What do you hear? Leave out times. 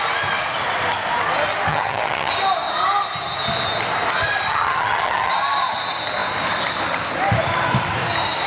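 Indoor volleyball game in a gym hall: a steady din of many overlapping voices calling and chattering, with high shoe squeaks on the court and thuds of the ball being played.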